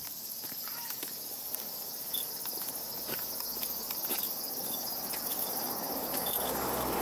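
Cicadas droning steadily, with footsteps on a paved path. A car approaches and grows louder over the last couple of seconds.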